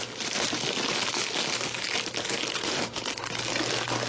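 Clear plastic wrap crinkling and crackling as it is handled and worked loose from a newly unboxed audio interface, with many sharp little crackles throughout.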